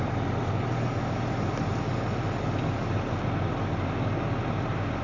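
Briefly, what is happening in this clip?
Fire engine's diesel engine running steadily while driving its water pump, a constant low drone.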